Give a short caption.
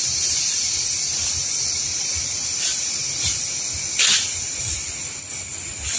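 Steady high-pitched chorus of rainforest insects.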